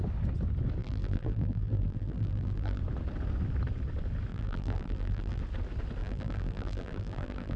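Wind buffeting the microphone of an e-bike rider moving along a dirt trail: a steady low rumble, with frequent small knocks and rattles from the bike going over the ground.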